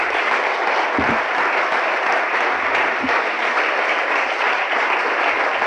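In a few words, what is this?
audience applause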